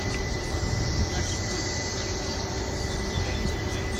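Steady outdoor background noise: an irregular low rumble with a thin, steady high-pitched tone over it, and no distinct event.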